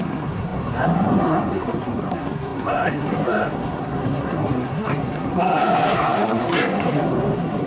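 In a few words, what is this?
drill commands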